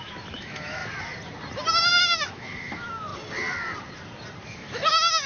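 Goat bleating twice, each bleat about half a second long with a quavering pitch, the first about two seconds in and the second near the end.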